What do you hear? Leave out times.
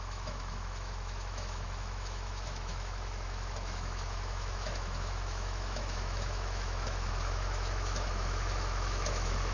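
A David Brown 780 diesel tractor running steadily as it pulls a hay tedder.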